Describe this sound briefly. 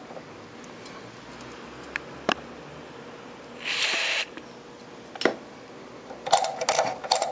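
Metal scraping at the corroded contacts of an amplifier's input jack, in quick rasping strokes that come in two runs, with a few sharp clicks and four short hissing bursts between them. The jack's ground contact is crusted with oxidation and mud.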